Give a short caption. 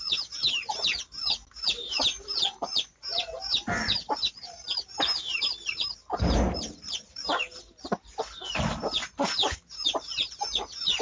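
Chickens.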